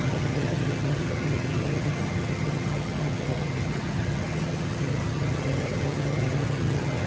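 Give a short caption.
Steady low hum of running machinery from a powered-up CNC mill-turn lathe and its ancillary units, with faint steady high tones over it.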